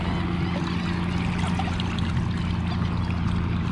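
Shallow water sloshing and trickling around a tarpon held in the water, over a steady low hum.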